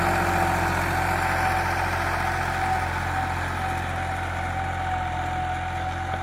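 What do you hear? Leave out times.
Massey Ferguson 260 turbo tractor's diesel engine running steadily under load, pulling an eleven-tine cultivator through the soil.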